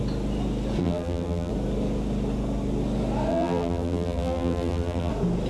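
Steady low hum with faint voices murmuring in the background.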